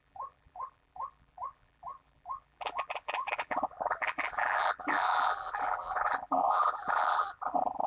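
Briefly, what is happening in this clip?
Male white-breasted waterhen calling.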